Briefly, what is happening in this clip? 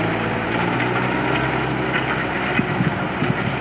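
Fendt 818 Vario tractor's six-cylinder diesel running steadily under load while ploughing, moving away.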